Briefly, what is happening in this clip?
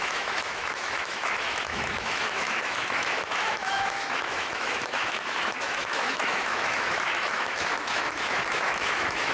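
Audience applauding, steady dense clapping from many hands.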